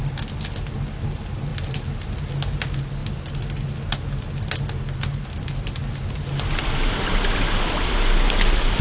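Wood campfire crackling, with irregular sharp pops and snaps over a low steady rumble. About six and a half seconds in, a louder rushing noise takes over and builds.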